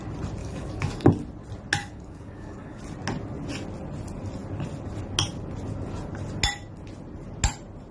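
A metal fork stirring a soft flour-and-milk dough in a bowl, scraping steadily, with about seven sharp clicks where it knocks against the bowl's side. The loudest knock comes a little over a second in.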